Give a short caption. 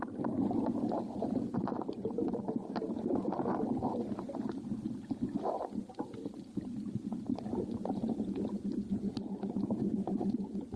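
Muffled underwater sound from a submerged camera: water gurgling and sloshing, with scattered clicks and knocks throughout.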